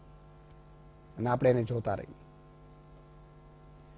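Steady electrical mains hum on the studio audio line, a low buzz with several evenly spaced tones. A man's voice speaks one short phrase about one and a half seconds in.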